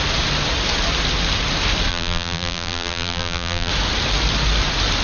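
Heavy monsoon rain falling steadily, an even hiss with a low rumble underneath.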